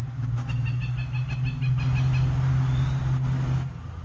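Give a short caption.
Birds singing in quick runs of repeated chirps over a continuous low drone that swells and fades.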